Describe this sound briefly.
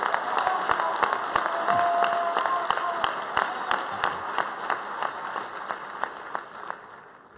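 A large audience applauding in a sustained ovation.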